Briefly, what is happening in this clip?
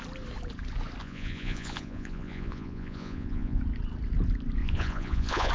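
Wind buffeting the microphone and choppy water lapping against a kayak hull.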